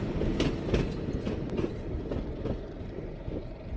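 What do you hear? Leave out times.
A train rolling along, its wheels clicking over rail joints above a low rumble.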